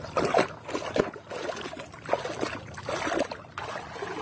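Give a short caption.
River water splashing and sloshing in quick, irregular strokes as a muddy toy bus is swished back and forth through it by hand to wash it.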